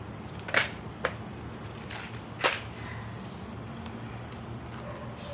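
A few sharp clicks and taps of small parts being handled, three louder ones in the first three seconds and fainter ticks after, over a steady low hum.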